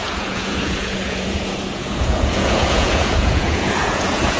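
Small waves breaking and washing up the shore, with wind buffeting the microphone; the surf grows a little louder about halfway through.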